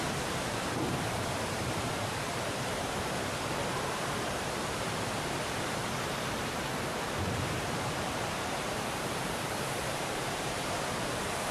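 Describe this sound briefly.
Tall indoor waterfall pouring down a planted artificial mountain: a steady, even rush of falling water, with faint voices in the background.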